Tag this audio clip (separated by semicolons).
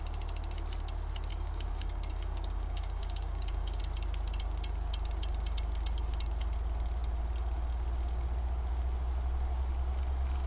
ffwd; machine; reel; rewind; start; stop; tape